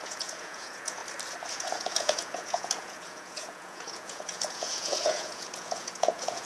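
A Rottweiler gnawing and licking at a whole raw turkey: irregular wet smacks and small clicks of teeth on the bird.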